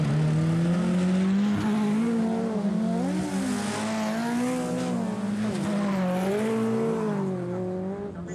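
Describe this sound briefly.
Several Volkswagen Beetle folk-race cars with air-cooled flat-four engines revving hard as the pack races on a gravel track, the engine notes rising and falling with throttle and gear changes.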